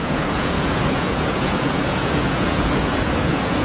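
Torrent of flash floodwater rushing down a street, a steady, unbroken rush of water.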